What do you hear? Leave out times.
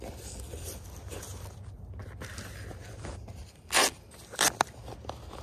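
Handling noise from a nylon soft rifle case and its accessories: a low steady rumble.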